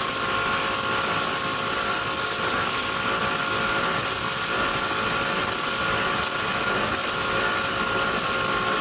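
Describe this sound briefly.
Race boat's engine running hard at a steady high pitch, under a constant rushing noise, heard from on board while the boat runs at speed.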